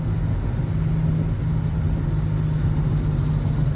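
Infiniti V36 sedan's VQ V6 engine holding a steady low drone while cruising, heard from inside the cabin.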